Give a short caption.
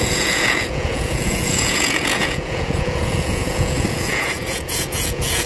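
Wood lathe spinning a wooden blank while a turning chisel cuts it, a steady scraping hiss of steel on wood that stops and starts as the tool is lifted.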